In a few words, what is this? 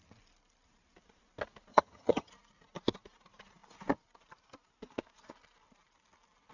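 cardboard box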